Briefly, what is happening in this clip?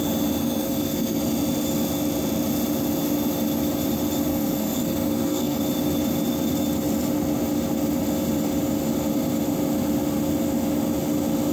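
Repaired 40-horsepower DC motor test-running on the bench, a steady hum with a constant whine.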